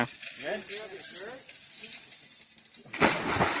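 A person plunging into a pool of water: a big splash hits suddenly about three seconds in and keeps on as the water churns.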